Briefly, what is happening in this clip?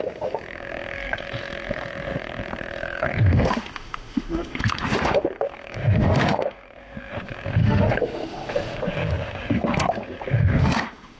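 Scuba diving sounds heard underwater: a diver's regulator breathing.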